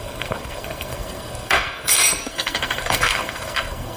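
A cooking utensil knocking and clinking against a pan: one sharp knock a little under two seconds in, then a ringing clink and a few lighter taps.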